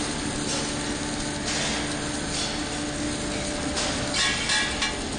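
Submerged arc welding station running on the circumferential seam of a steel LPG cylinder at about 450–500 A, a steady loud machine noise with a low hum. A brief high squeal comes about four and a half seconds in.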